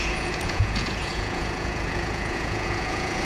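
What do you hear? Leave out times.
Go-kart engine running under load as the kart laps the track, heard from onboard, its pitch rising and falling with the throttle through the corners.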